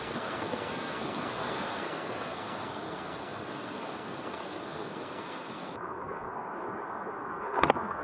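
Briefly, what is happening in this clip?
Whitewater rapids rushing and splashing around a kayak, heard close to the hull.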